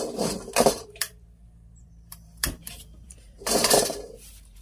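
Metal spatula clattering and scraping against an empty metal wok as the wok is handled on its burner stand: a burst of metal clatter about a second in and another just before four seconds, with a single sharp knock between them.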